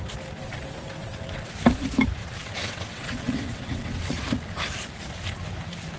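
Wet mud being pressed and smeared by gloved hands onto the stones of a primitive oven: two sharp slaps about two seconds in, then scattered softer squelches, over a low steady background rumble.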